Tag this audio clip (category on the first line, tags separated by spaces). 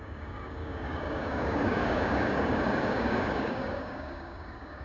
Soundscapes > Urban
field-recording railway Tram